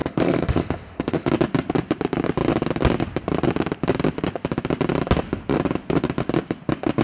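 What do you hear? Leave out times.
Daytime aerial fireworks shells bursting in a dense, rapid barrage of bangs and crackling reports.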